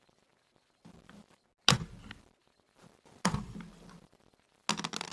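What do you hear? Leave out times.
Backgammon checkers knocked down onto a wooden board.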